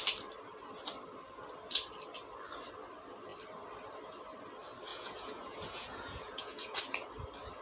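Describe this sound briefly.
A person eating fried noodles and a half-cooked egg: a metal fork and spoon clicking and scraping against a plate at irregular moments, along with mouth sounds of chewing.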